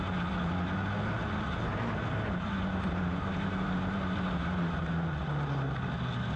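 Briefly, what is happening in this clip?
Outlaw dirt kart's 250 engine running hard, heard onboard.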